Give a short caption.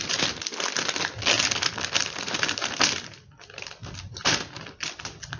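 Metallized anti-static bag crinkling and rustling in the hands as a motherboard is pulled out of it.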